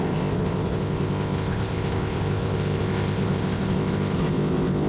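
Diesel tractor engine running steadily, growing a little louder over the last couple of seconds.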